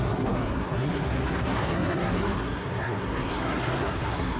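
Wind and sea surf washing on a beach, rising and falling, with a swell about two seconds in and wind buffeting the phone microphone. A faint steady hum runs underneath.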